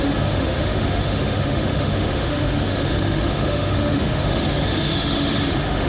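Bench grinder motor running with a steady hum and whirr. About four and a half seconds in, a higher hiss joins as a steel wheel nut is pressed against the spinning wheel to clean it up.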